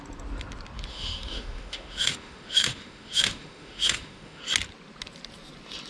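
Spinning reel ratcheting in short, regular spurts, about five in a row at roughly two-thirds of a second apart, as the line snagged on an underwater pipe is worked against the reel.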